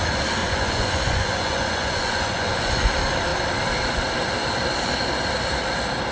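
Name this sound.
gas torch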